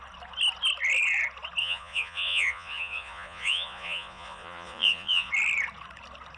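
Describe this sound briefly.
Orange-headed thrush twittering in quick runs of short, high chirps, over a steady rush of flowing water.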